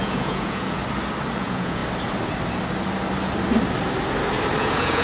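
Road traffic: a motor vehicle running by on the street, its engine note rising in pitch over the last couple of seconds.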